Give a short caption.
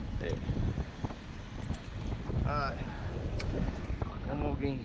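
Wind buffeting a GoPro microphone over a steady low rumble, with scattered clicks and clinks of hand tools on the metal hardware of porcelain insulator strings. Brief muffled voices come through a few times.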